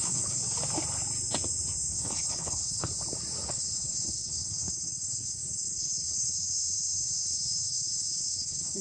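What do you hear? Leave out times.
A steady, high-pitched chorus of insects, with scattered sloshing and splashing of muddy pond water as a person wades and gropes for snails.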